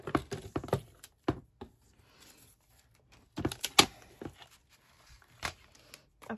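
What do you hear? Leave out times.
Fiskars sliding paper trimmer cutting a sheet of paper.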